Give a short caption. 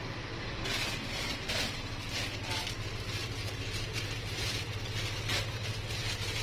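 Sarees being handled and shifted on a table.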